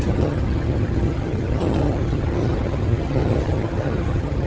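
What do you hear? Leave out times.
CTA 5000-series rapid-transit railcar running along the track, heard from inside the car: a steady, loud rumble of wheels and motors, with a few sharp clicks scattered through.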